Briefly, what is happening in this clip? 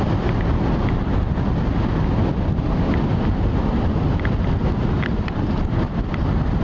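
Strong wind buffeting the microphone of a motorcycle riding on a loose gravel road, steady throughout, with the bike's engine and tyre noise beneath it and a scattering of faint ticks.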